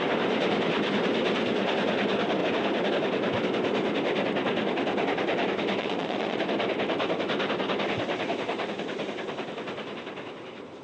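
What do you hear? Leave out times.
Steam locomotive hauling a freight train, its running and the rolling of the wagons fading steadily as the train draws away.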